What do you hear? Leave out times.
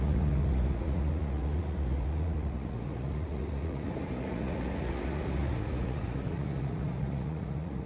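Road traffic passing by.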